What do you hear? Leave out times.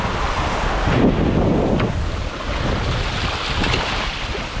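Strong wind buffeting the microphone over rushing, breaking seawater around a sailboat's hull and wake in 30-plus-knot winds.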